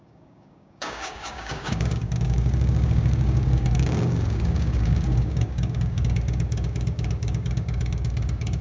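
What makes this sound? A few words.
motorcycle exhaust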